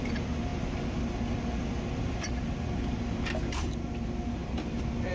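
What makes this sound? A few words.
machinery hum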